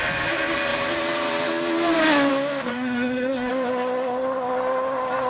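Toyota rally car at high revs approaching and passing close by, loudest about two seconds in. Its engine pitch drops as it goes past, then holds steady as it pulls away.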